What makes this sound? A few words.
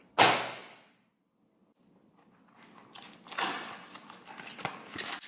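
packaging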